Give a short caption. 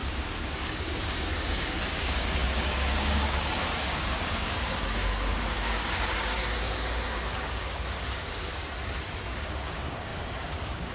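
Steady rain falling, with a car passing on the wet road.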